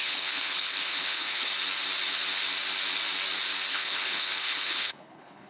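Avid Power 12V 3/8-inch cordless ratchet wrench (ACRW106) running free with no load, at about 294 RPM, with a steady motor-and-gear whine. It cuts off suddenly about four and a half seconds in.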